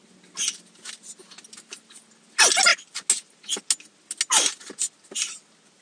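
Manual lever tube bender creaking and squealing in short strained bursts as a metal tube is forced around its bending die, with a couple of sharp metallic clinks about three seconds in.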